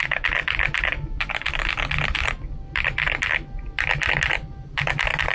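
Typing on an Akko MU01 65% mechanical keyboard with a wooden case and thick dye-sub PBT keycaps. The keystrokes come in quick bursts with short pauses between them.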